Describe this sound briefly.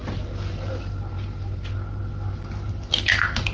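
Utensils clinking and knocking on a ceramic plate of chopped raw chicken, in irregular short taps with gaps between them, over a faint steady hum.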